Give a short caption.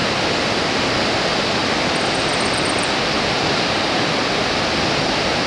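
Steady, unbroken rush of a tall waterfall, the Voile de la Mariée cascade.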